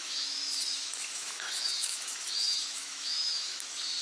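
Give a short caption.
Cicadas singing from the surrounding woods in repeated high-pitched pulsing phrases.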